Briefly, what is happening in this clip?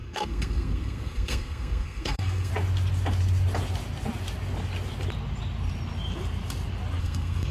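Dry wood cracking and snapping.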